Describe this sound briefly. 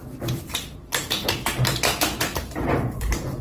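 Hands patting and slapping aftershave splash onto wet skin of the face and neck: runs of quick, light pats in clusters, with a few softer rubbing strokes between them.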